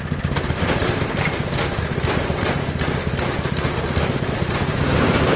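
Small single-cylinder Tillotson 212 four-stroke engines on a three-engine mini bike running steadily, getting a little louder near the end.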